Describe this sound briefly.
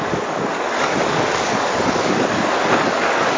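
Small sea waves washing in and breaking over shoreline rocks, a continuous rushing surf that swells and eases, with wind buffeting the microphone.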